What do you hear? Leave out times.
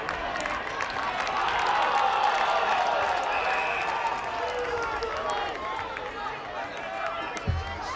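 Football crowd and players shouting and calling out over open-air crowd noise.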